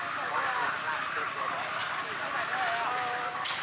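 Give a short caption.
Small concrete mixer turning, with gravel and cement churning in its drum.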